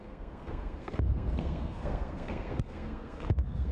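Boxing glove punches landing on a trainer's focus mitt: three sharp smacks, the first about a second in and the last two close together near the end.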